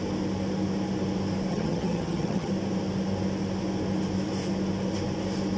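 Steady low electrical hum with a faint hiss, as from a motor or fan running, with one brief soft rustle about four and a half seconds in.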